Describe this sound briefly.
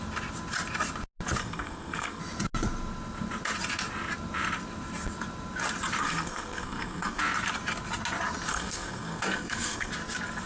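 Irregular light clicks and taps of a plastic phone case being handled and fitted onto a phone.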